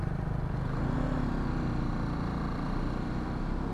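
Motorcycle engine running steadily at riding speed, with wind rush on the microphone. About a second in, a steadier tone rises slightly over the engine.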